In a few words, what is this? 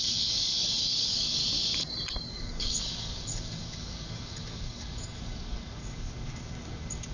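insects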